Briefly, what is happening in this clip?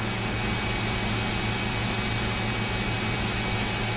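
Steady electrical hum with a constant hiss, unchanging throughout.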